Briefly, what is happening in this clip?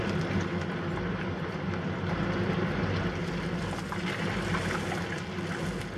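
Tapioca-starch-coated beef slices deep-frying in hot oil: a steady, vigorous sizzle and bubbling. It is put down to moisture probably still left in the beef, which makes the oil spatter.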